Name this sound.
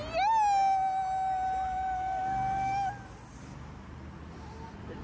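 singing voice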